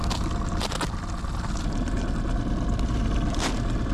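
Boat outboard motor running steadily at a slow idle, with a few sharp clicks and crackles from plastic bait packaging being handled, a cluster about a second in and another late on.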